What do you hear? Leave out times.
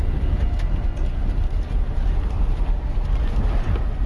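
Vehicle driving on a gravel road: a loud, steady rumble of tyre and road noise, heaviest in the deep bass.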